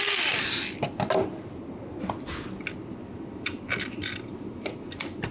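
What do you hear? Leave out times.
Small electric screwdriver driving M3 screws into a 3D-printed plastic blaster shell.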